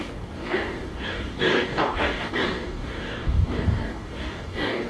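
A man breathing heavily and fast, short loud breaths in and out about twice a second, the hard breathing of someone badly frightened.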